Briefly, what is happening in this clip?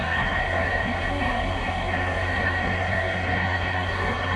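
Helicopter in flight heard from inside the cockpit: a steady low rotor drone with a steady high whine running above it.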